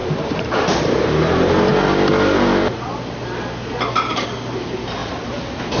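Busy food-stall sounds: a loud mechanical drone with a low hum for about two seconds that cuts off suddenly, then a few sharp clinks and knocks of kitchen utensils.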